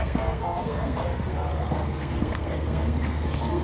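Footsteps knocking on concrete pavement, with the faint voices of people chatting a short way off, over a steady low rumble.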